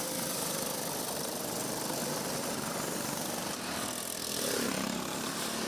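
Several go-kart engines running at racing speed on the track, a dense steady buzz, briefly louder about four and a half seconds in as karts pass close.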